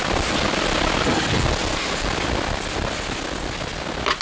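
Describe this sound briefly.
Cordless power driver running in short bursts, backing screws out of a TV power-supply circuit board.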